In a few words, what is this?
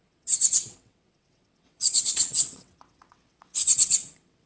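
cowbird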